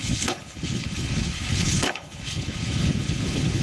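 Two hammer blows striking a painted wooden bookshelf to knock it apart, sharp knocks about a second and a half apart.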